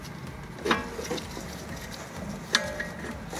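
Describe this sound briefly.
Irregular metallic clinks and scraping of brake hardware as the rear caliper bracket and its bolts are fitted by hand.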